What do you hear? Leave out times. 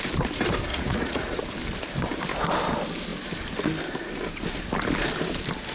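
Mountain bike riding over a rough dirt trail, with wind buffeting the microphone. Frequent sharp knocks and rattles come from the bike.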